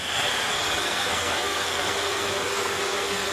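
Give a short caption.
Vacuum cleaner running steadily with its hose nozzle held against a cat, with irregular short knocks and rustles over the hiss.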